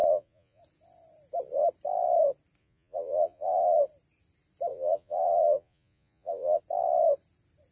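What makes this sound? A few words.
dove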